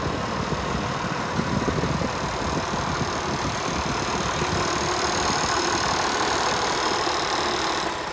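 International 1086 tractor's turbocharged six-cylinder diesel running at a steady idle. The sound drops away near the end with a few irregular knocks.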